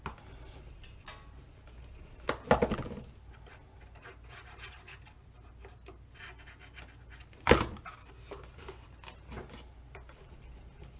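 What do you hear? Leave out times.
Paper and cardstock handled and pressed by hand.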